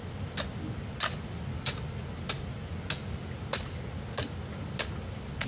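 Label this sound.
taps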